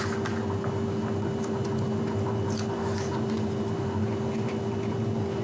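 Paper and tape handled by hand as a small paper cut-out is taped and pressed onto a card: a few faint crinkles and ticks, near the start and again about three seconds in, over a steady low hum.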